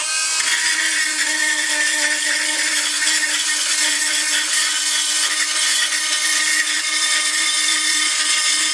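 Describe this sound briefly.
Chicago Electric oscillating multi-tool with a carbide tile blade running steadily, its blade grinding along the grout edge of an old floor tile: a steady high hum with a gritty rasp.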